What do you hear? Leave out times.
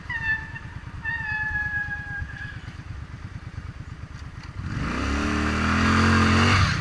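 Motorcycle engine idling with a low, even pulse.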